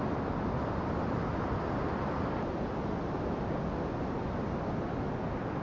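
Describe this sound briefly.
Steady wind rumbling on the microphone over the wash of breaking surf.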